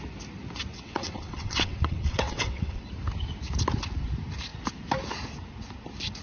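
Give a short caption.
Tennis balls struck back and forth with rackets in a rally.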